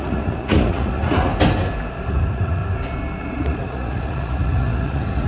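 Končar NT 2200 low-floor tram heard from inside the driver's cab: a steady low hum while it stands, a few short knocks about a second or two in, then its running noise growing near the end as it pulls away.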